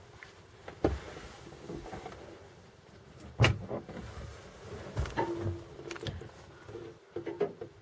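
Irregular wooden knocks and thumps from a barge's plank cabin door being handled and footsteps on wooden steps, the loudest thump about three seconds in, with a short creak around five seconds in.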